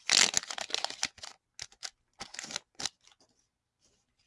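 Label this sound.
card pack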